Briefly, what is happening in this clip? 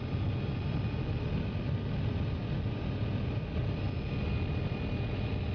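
Helicopter engine and rotor noise heard inside the cabin.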